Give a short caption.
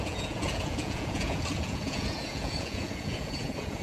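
BR Class 24 diesel locomotive's engine running as it hauls a train of goods wagons slowly past, the wagons' wheels rolling over the rails.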